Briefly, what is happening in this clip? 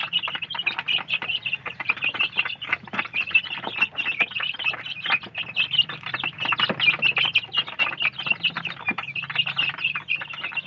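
A flock of young kampung chickens cheeping continuously in high, rapid peeps while crowded around a feeder, with many short clicks mixed in.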